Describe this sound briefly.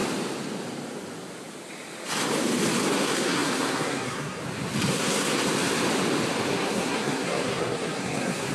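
Small waves breaking and washing up a sandy shore, the surf noise swelling and easing.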